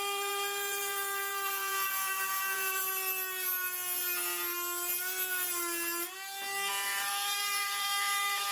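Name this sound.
rotary tool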